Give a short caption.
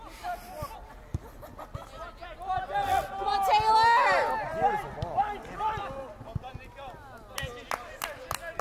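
Voices shouting and calling on an outdoor soccer pitch.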